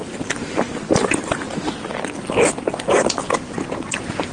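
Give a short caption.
Close-miked mouth sounds of eating soft chocolate lava mousse cake off a spoon: chewing with irregular short wet clicks and smacks.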